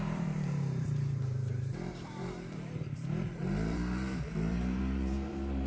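Polaris side-by-side UTV engine revving up and down repeatedly as it is driven hard across loose dirt.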